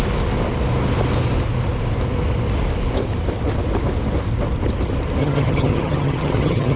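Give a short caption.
Loud, steady wind rumble on a GoPro's microphone as a road bike descends a mountain pass at speed.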